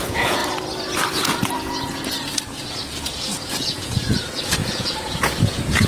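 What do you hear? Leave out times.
Scuffing, scraping and rustling of clothes as someone clambers over a concrete block wall.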